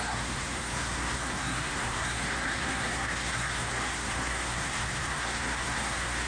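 Muddy floodwater rushing steadily down a freshly dug earthen drainage channel, a continuous, even rush of water.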